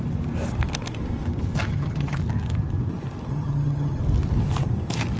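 Handling noise from a handheld camera: scattered light clicks and crackles over a low, steady rumble.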